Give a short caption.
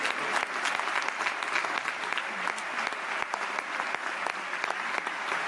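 Large audience applauding steadily without a break: a dense wash of clapping with sharp individual claps from hands close by.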